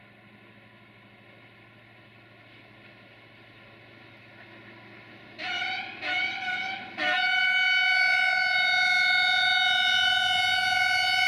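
Class 64 diesel locomotive approaching through a tunnel, its engine rumble growing louder, then sounding its multi-note horn: two short blasts about five and a half seconds in, followed by a long held blast.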